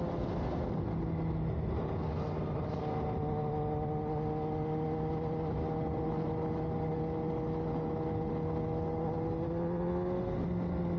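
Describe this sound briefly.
Motorcycle engine running at a steady cruise from the rider's seat, with wind and road noise.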